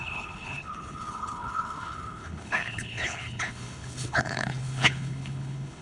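Birds chirping faintly in the background: a string of short, clear whistled notes. A few short clicks and scuffs come about halfway through.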